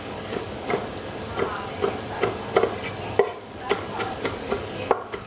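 Kitchen knife chopping fresh coriander on a wooden cutting board, in quick knocks about three a second, over a steady sizzle from the pot of kabab gravy simmering on the stove.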